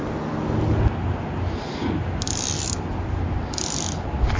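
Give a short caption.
Fly line swishing through the air as the fly rod is cast.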